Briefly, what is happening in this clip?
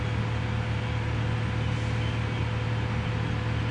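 Steady low mechanical hum with a faint steady tone above it, unchanging throughout; a few faint, short high chirps now and then.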